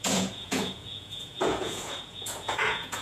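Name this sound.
sewing machine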